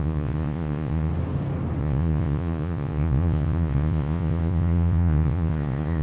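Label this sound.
ferry engine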